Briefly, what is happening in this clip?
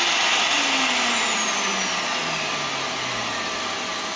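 Lumberjack PR14 router spinning up with a rising whine and running steadily through a light climb cut along the board's edge.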